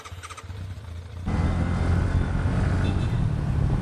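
A small two-wheeler's engine running, with a steady low rumble that gets clearly louder about one and a half seconds in as the bike gets going.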